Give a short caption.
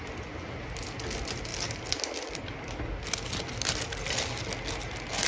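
Clear plastic packaging crinkling and crackling as it is handled and pulled open by hand.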